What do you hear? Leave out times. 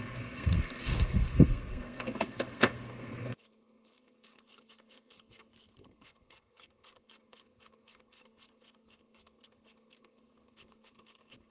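Bolt being fitted into a windshield washer reservoir.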